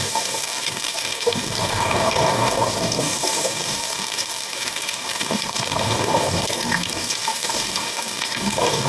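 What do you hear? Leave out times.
Scuba regulator exhalations underwater.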